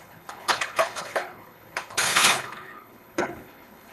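Stainless steel mixing bowl clanking against stacked metal pots and pans as it is pulled off a shelf: several quick clanks with short ringing, a longer scrape about two seconds in, then a single knock as it is set down.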